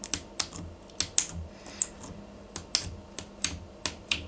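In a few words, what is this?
slime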